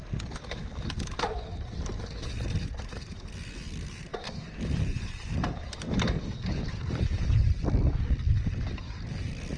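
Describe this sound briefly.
Mountain bike ridden over a forest dirt trail.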